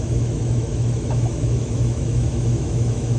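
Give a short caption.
Steady low hum and rumble of background machinery, with no other sound standing out.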